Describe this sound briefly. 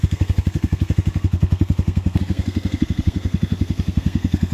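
Rusi KRY 200's single-cylinder four-stroke engine idling steadily, a rapid even pulse of exhaust beats.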